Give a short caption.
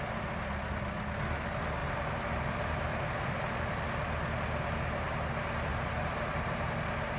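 Yanmar HS 2000 sugarcane harvester's engine running steadily.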